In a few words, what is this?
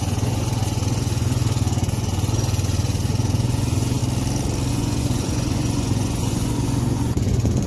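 quad bike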